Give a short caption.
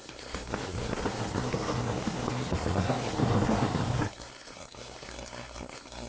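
Surface hiss and crackle of an old 1930s radio transcription recording after the programme has ended.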